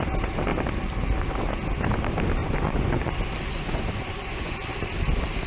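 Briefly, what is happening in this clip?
Wind buffeting the microphone of a bicycle-mounted camera while riding at speed, over a steady low road rumble. Many short sharp clicks and knocks run through it.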